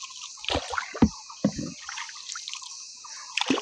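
Soft drips and small splashes of water around a rowed boat: a few short ones between about one and two seconds in, and one more near the end.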